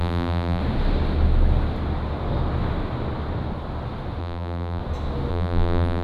Guangfu Rd., 三義鄉廣盛村 - Under the highway
Under the highway, Traffic sound